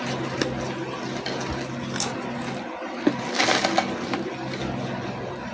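Handling of a Lay's Stax chip can: rustling and crinkling of the can and its peeled-back foil lid as a hand reaches in for chips, with a louder crinkle about three and a half seconds in. A steady low hum runs underneath.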